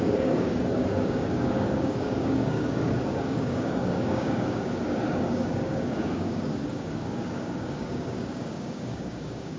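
A low, steady rumble of distant engine noise that slowly fades.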